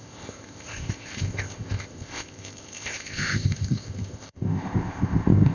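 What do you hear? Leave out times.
Water from a garden hose trickling and splashing over a rolled-up carpet on wet concrete, with irregular low rumbles.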